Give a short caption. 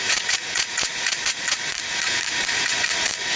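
Wire-feed welder arc crackling and spitting with many sharp pops over a steady hiss, welding up stress cracks in a steel seat pan.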